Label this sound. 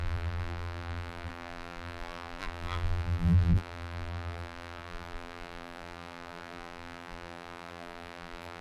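wind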